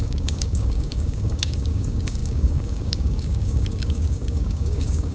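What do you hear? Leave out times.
Birch logs burning in a fireplace: frequent small, irregular crackles and pops over a steady low rumble of the flames.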